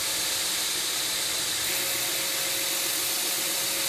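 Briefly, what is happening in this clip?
A 2x72 belt grinder running a ceramic belt over a 4-inch contact wheel, hollow-grinding a steel straight-razor blank held in a jig: a steady hiss of belt on steel.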